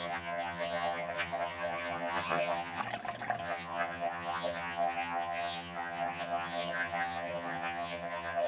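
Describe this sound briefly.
Water steadily splashing and trickling into the aquaponics fish tank from the grow bed's return.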